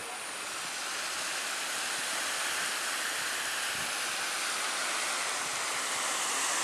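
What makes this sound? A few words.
sea waves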